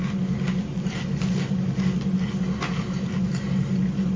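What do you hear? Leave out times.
A steady low hum, with faint scattered crunches of tortilla chips being chewed.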